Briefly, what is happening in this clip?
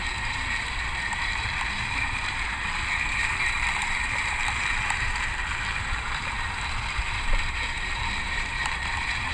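Battery-powered TrackMaster toy engine's small electric motor and gears whirring steadily as it pulls its cars around plastic track, with a few light clicks.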